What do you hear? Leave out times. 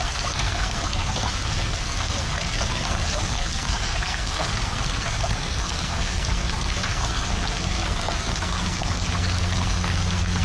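Small shallow brook bubbling and trickling over stones in a steady, even rush.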